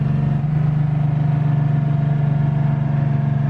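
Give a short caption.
River ferry's engine running loud and steady with the boat under way.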